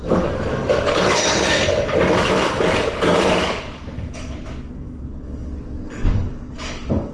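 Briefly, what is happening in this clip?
Household knocks and thumps.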